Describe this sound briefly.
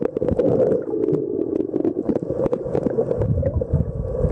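Muffled underwater sound picked up by a camera below the surface: a steady rush of water.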